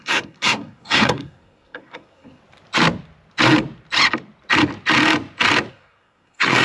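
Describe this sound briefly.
Corded power drill driving screws into a black cherry chicken ramp in a series of short trigger bursts.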